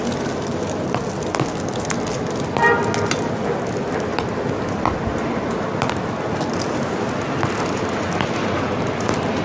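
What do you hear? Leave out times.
Street traffic on a snowy, slushy road: a steady hiss of tyres.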